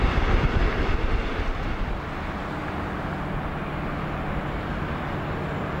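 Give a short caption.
Freight wagons rolling past on the rails.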